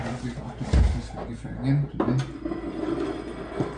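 Low talk at a breakfast table, broken by a dull thump about a second in, the loudest sound, and a small knock near the end.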